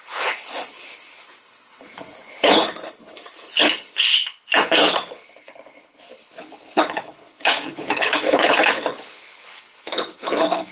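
Metal vise parts being handled and fitted together: the sliding jaw and its screw clank and scrape as they are slid back into the cast vise body. The knocks are irregular, with a longer scrape about seven and a half to eight and a half seconds in.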